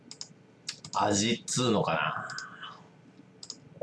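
A man's wordless voice, rising and falling for about two seconds in the middle, with a few light sharp clicks before and after it.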